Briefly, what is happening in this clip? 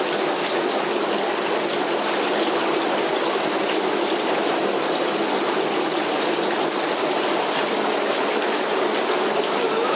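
Whirlpool jets of a jetted bathtub running, a steady rush of churning, bubbling water.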